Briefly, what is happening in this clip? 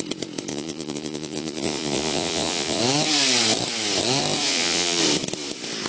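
A freshly repaired Ridgid 850-21AV two-stroke chainsaw idling.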